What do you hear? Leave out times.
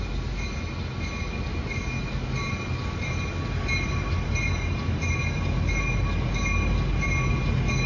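An approaching LIRR EMD MP15AC diesel switcher locomotive, its engine rumble growing steadily louder as it nears.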